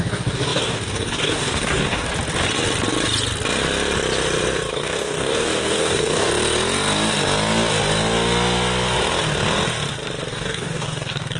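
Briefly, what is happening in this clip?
Small engine of a vintage mini snowmobile running and being revved, its pitch rising and falling several times.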